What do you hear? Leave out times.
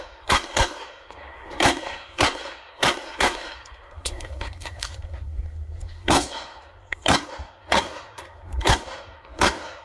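Semi-automatic pistol shots fired mostly in quick pairs, about eighteen shots in all, with short pauses between pairs. Each shot is a sharp crack with a brief echo after it.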